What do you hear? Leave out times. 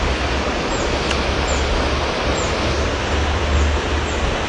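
Steady rushing of a creek running high after heavy rain.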